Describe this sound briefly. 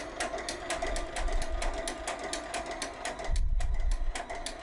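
Knitting linker (kettel machine) stitching a seam in knitted pieces.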